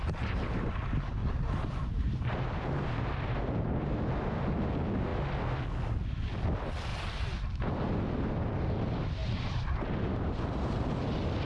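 Wind buffeting a moving camera's microphone while skiing down a piste, a loud steady rumble, with the hiss of skis scraping over firm snow rising and falling with each turn.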